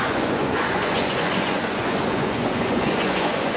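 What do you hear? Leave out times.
A BNSF double-stack container train rolls past at close range. The steel wheels of its well cars make a loud, steady rolling noise, with clacks over the rail joints.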